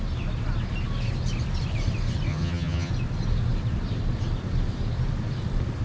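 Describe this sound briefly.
Many small birds chirping and calling over a steady low rumble of outdoor background noise.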